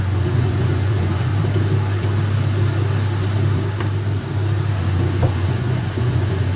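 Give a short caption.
Metal spoons clinking and scraping against a ceramic bowl as a marinade is stirred.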